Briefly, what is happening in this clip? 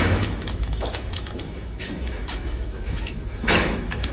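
Irregular metal clicks and scrapes of gloved hands handling a compression-tester adapter in a glow-plug hole of a diesel engine's cylinder head.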